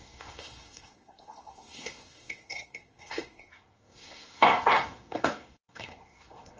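Granulated sugar poured from a cup into a stainless steel saucepan of water, with light clinks of the cup against the pan. A rush of pouring about four and a half seconds in is the loudest part.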